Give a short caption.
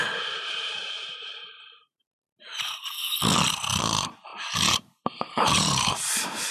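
A person snoring loudly.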